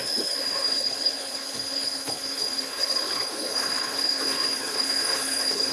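Immersion blender motor running with a steady high-pitched whine as it purées onions, garlic and tomatoes in a stockpot, spinning down at the very end.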